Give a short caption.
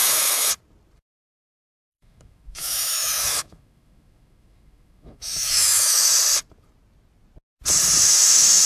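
Madagascar hissing cockroach hissing, forcing air out through its breathing pores.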